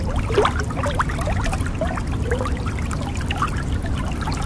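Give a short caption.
Shallow water trickling and lapping over stones at the shore: a steady gentle wash dotted with many small plinks and gurgles, over a low rumble.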